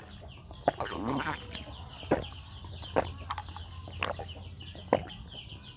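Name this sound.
gulping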